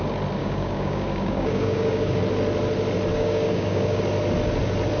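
Steady mechanical drone of a machine running, with a steady humming tone joining about one and a half seconds in.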